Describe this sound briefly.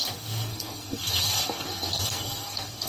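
Hand mixing flour and water into dough in a stainless steel bowl: a rough rubbing and scraping of the flour against the steel.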